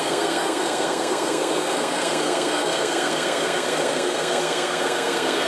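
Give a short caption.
Small electric motors and hydraulic pump of radio-controlled construction models, running with a steady whir and a constant hum.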